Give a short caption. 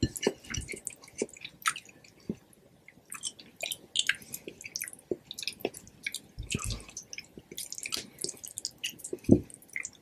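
Close-miked eating sounds of a mouthful of Indomie Mi Goreng fried instant noodles.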